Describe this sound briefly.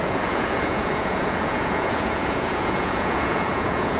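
Lockheed C-5M Super Galaxy's four General Electric F138 turbofan engines spooling up to takeoff power.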